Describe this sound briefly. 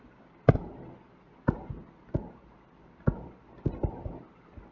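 Stylus tapping on a touchscreen during handwriting.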